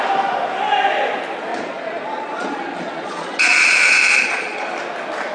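Echoing gym din of players' voices with balls bouncing on the court; about three and a half seconds in, a loud buzzer tone sounds for under a second.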